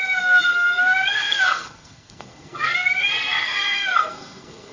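A cat meowing: two long, drawn-out meows a second apart, each bending in pitch at its end.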